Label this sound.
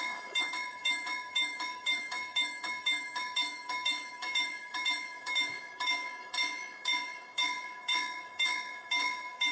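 level crossing bell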